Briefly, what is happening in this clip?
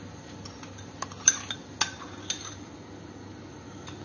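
Several light clinks of a metal spoon scraping a steel bowl and knocking the pan rim as syrup is tipped out.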